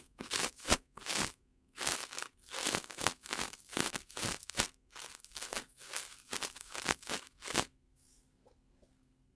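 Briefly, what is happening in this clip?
Bristles of a small artist's paintbrush brushed directly across a handheld recorder's microphones in short scratchy strokes.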